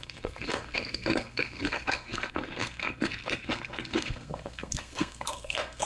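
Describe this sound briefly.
Close-miked chewing and biting of sauced Korean fried chicken drumsticks: a steady run of crunches, wet smacks and crackles.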